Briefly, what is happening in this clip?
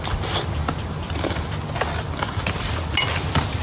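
Close-up chewing of a mouthful of raw salmon salad, with scattered wet mouth clicks and smacks.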